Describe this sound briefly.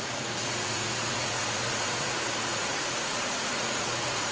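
Makino SNC64 CNC vertical machining center running under power, a steady mechanical hum and whirr with a thin high whine, as its spindle head traverses the axes over the table. Fainter motor tones come and go along with the moves.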